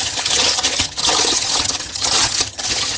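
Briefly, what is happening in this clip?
Thin plastic bag holding model-kit sprues crinkling and rustling in the hands as it is worked open.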